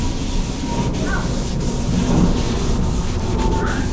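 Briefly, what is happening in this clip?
Shop towel wet with transmission fluid being scrubbed around the wall of an engine cylinder bore, an irregular rubbing that goes on stroke after stroke. This is the cleaning wipe that lifts the last honing debris out of the cylinder before assembly.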